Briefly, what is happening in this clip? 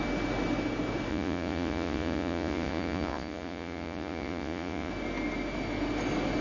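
Class 380 electric multiple unit standing at the platform with its onboard auxiliary equipment running.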